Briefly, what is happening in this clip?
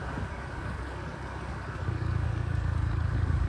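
Motor vehicle engine running steadily under road and wind noise while travelling.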